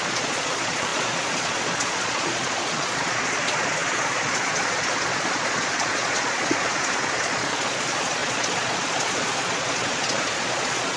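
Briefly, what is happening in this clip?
Steady heavy rain falling, the drops spattering onto standing floodwater and foliage in a continuous even hiss.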